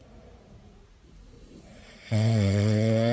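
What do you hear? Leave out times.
Sleeping French bulldog snoring.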